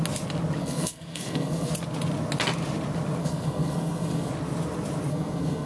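A few quick hisses from a trigger spray bottle misting a detailing coating, then a sharp click about two and a half seconds in, over a steady low hum.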